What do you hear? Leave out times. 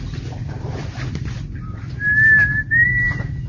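A person whistling a short wavering tune: a few higher notes that rise to a peak.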